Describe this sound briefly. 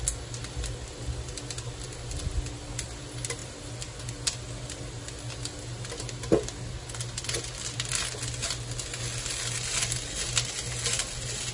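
Egg fried rice being stir-fried in a nonstick pan.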